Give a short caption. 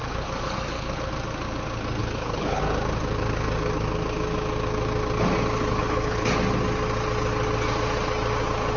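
Lonking forklift's engine running steadily as it carries a heavy load.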